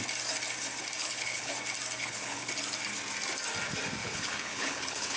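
An electric drill spins a cylinder hone in the cylinder bore of a Stover CT-2 hit-and-miss engine. The stones scrape and clatter steadily against the bore wall over the drill's even running. The honing knocks the glaze off the bore so the new piston rings will seat.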